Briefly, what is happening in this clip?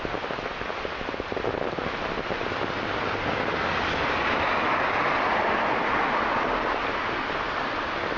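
Heavy rain falling on wet pavement and road, a steady hiss of spattering drops.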